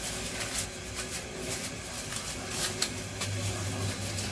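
Steady low mechanical hum of a kitchen appliance, growing louder about three and a half seconds in, with a few light crinkles of a paper towel being handled.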